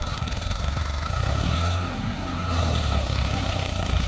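Farmtrac 45 tractor's three-cylinder diesel engine running under load, hitched to a trolley heaped with sand. About halfway through its note rises and falls once, then it settles back to a steady run.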